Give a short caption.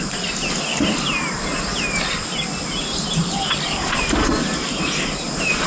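Wild birds calling around a feeding table: scattered chirps and several quick trilled runs of repeated notes, over a steady high insect hum.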